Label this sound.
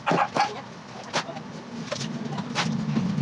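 trowel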